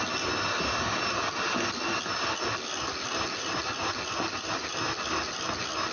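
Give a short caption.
Electric hand mixer running steadily, its beaters whipping cream in a steel bowl, a constant motor whine with a rattling hiss. The cream is being beaten toward a stiff, non-runny consistency.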